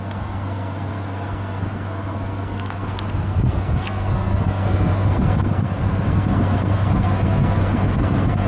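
Singer electric wall-mounted space heater running, its blower fan giving a steady rush of air over a low electrical hum. It gets louder from about three and a half seconds in, with low rumbling.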